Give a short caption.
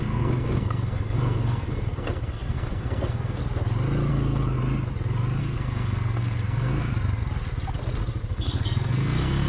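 Motorcycle engine running continuously under way, its pitch rising and falling as the throttle opens and closes.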